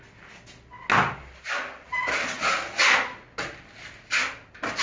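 Steel trowel spreading putty over a wall in a series of short scraping strokes, about seven in five seconds, with small grit caught in the putty.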